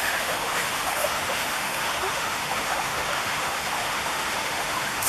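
Steady rush of a shallow river running over a stony riffle, with a brief high hiss near the end.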